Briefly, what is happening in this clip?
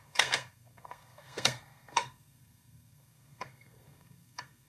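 Soft, irregular clicks and taps from handling 35mm slides while changing to the next slide.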